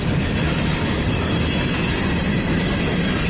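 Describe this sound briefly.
Empty coal hopper cars of a long freight train rolling past, with a steady loud rumble and the clatter of wheels on the rails.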